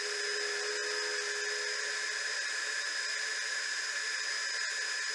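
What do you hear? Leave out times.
Small metal lathe running with a steady high whine while turning a conical steel washer.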